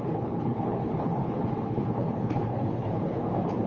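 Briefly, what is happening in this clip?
Cabin noise inside a Kyushu Shinkansen N700 Series train running along the line: a steady, even rumble of wheels and rushing air, with a faint steady hum above it.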